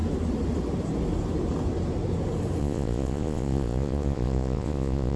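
CityCat catamaran ferry's diesel engines running, a steady low drone with a deep hum heard from the open rear deck.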